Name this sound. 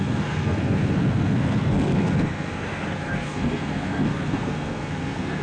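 engine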